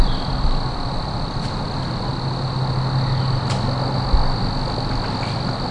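Woodland ambience: a steady high-pitched whine over a low, steady hum like distant traffic, with a few sharp clicks, about two seconds apart.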